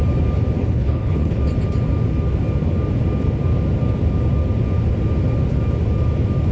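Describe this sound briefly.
Airliner cabin noise during descent: a steady low rush of engine and airflow heard from inside the cabin, with a faint steady high whine over it.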